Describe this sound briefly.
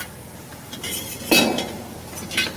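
Scattered metallic clicks and clinks of pliers working the thin stamped-steel body of an old toy plane, prying and bending its tabs to take it apart.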